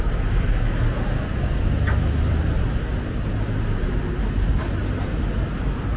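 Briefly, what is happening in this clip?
Steady low rumble of city street traffic.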